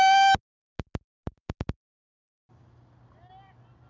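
A loud, drawn-out shout of "cheese" for a photo, held on one high pitch and cut off about half a second in. Then about two seconds of dead silence broken by six sharp clicks, before faint low background noise returns.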